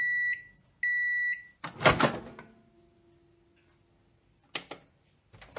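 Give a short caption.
Microwave oven finishing its cycle.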